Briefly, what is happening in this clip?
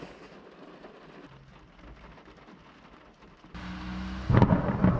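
Thunder rumbling over steady rain.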